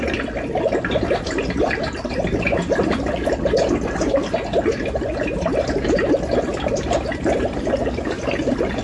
Sound effects > Natural elements and explosions
WATRBubl-Samsung Galaxy Smartphone, CU Large Cauldron Bubbling Nicholas Judy TDC
Large cauldron water bubbling.
bubbles, cauldron, large, Phone-recording, water